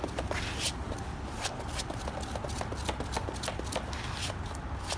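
Plastic spreader scraping and slapping through body filler on a mixing sheet, an irregular run of quick clicks and scrapes, as hardener is folded into the filler until it turns one colour.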